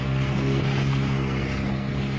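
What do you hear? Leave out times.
Motorboat engine running steadily at a constant note.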